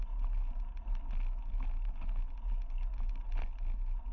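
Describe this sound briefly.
Wind buffeting the microphone of a mountain-bike rider descending at speed, with the tyres and bike rattling over the trail: a loud, steady low rumble with scattered clicks.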